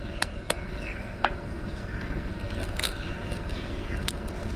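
A raw egg being tapped with a steel spoon to crack its shell: a few quick sharp taps, then a couple of single clicks as the shell is pulled apart. A steady low background noise runs under them.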